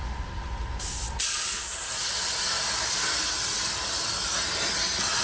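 CNC plasma table cutting 16-gauge aluminium sheet. A lower hum comes first, then the plasma torch fires about a second in and cuts with a loud, steady hiss.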